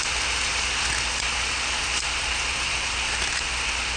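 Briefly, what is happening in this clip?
Pork and kimchi sizzling on a cast-iron cauldron lid, a steady hiss over a low rumble.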